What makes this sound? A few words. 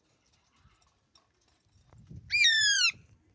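parakeet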